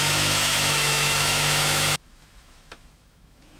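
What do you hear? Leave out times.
Electric jigsaw cutting into a wooden wall panel.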